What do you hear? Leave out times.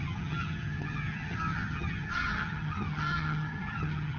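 A large flock of gulls calling, many short, falling cries overlapping without a break.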